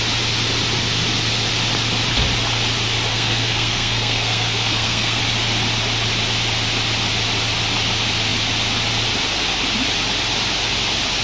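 Steady rush of a shallow rocky stream flowing over rocks at the head of a waterfall, with one brief low bump about two seconds in.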